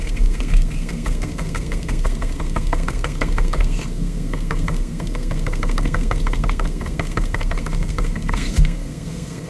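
Small paintbrush dabbing paint onto a tiny canvas: rapid light taps, several a second, as the bristles stipple on foliage. A short louder scuff comes near the end.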